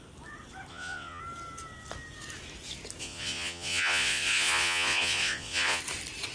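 A rooster crowing: one long, faint call in the first seconds. From about three seconds in, irregular crunching and crinkling noises follow, louder than the crow.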